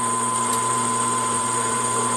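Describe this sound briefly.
Metal lathe running steadily under a single-point threading cut on a steel rifle barrel: an even hum and whine from its motor and gearing, with no change in pitch or level.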